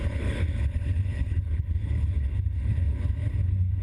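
Honda Africa Twin motorcycle's parallel-twin engine pulling hard under acceleration, mixed with wind rush over the camera microphone, with a deep steady rumble throughout.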